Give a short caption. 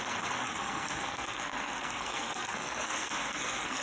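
Spaghetti boiling in a shallow pan of water, a steady bubbling and sputtering.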